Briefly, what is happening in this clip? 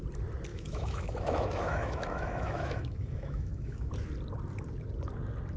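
Wind rumbling on the microphone.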